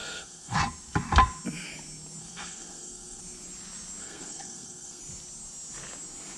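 A few sharp metallic knocks and clinks about a second in, as the clutch pressure plate is handled on the workbench. Then a low steady background with a faint hum.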